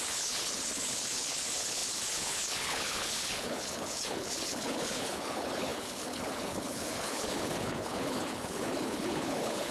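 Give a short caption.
Double-stack container freight train rolling past close by: a continuous rumble and clatter of the wagons.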